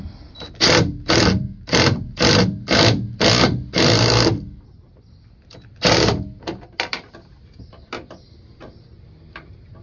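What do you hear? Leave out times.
Cordless drill tightening a bolt into the bed extender bracket in short trigger pulls. About seven quick bursts come in a row, the last one longer.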